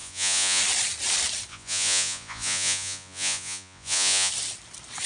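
Fern fronds rustling and swishing as they are grabbed and pulled by hand, in a series of uneven bursts about once or twice a second.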